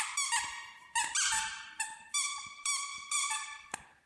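Squeaky plush dog toy squeaked about ten times in quick clusters, each a shrill squeal with a short dip in pitch as it starts. A sharp click comes just before the end.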